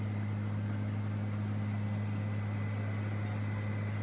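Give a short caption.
Airport crash-rescue fire truck's engine holding a steady, unchanging drone while it drives the water pump and sprays from its bumper turret.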